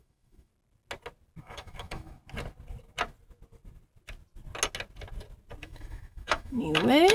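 Small open-end wrench clicking and tapping on a car battery's negative terminal clamp bolt as the negative cable is tightened back on: irregular short metallic clicks.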